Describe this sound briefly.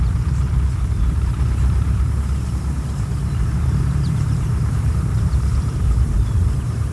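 Steady low engine rumble, with a faint hum higher up.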